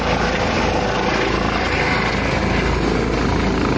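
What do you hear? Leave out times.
Light turbine helicopter with a shrouded fenestron tail rotor coming in to land, hovering low and setting down on the pad: loud, steady rotor and engine noise.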